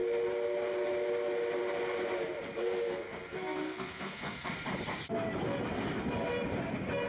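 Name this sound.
steam locomotive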